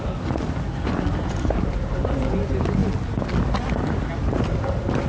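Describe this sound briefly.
Footsteps on a brick-paved path, a steady run of sharp taps.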